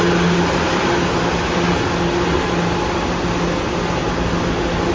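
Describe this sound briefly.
Subway train running on the track.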